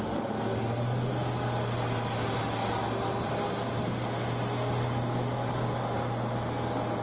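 Airport pushback tug and jet airliner on the apron: a steady low engine hum with a broad rushing noise over it, unchanging throughout.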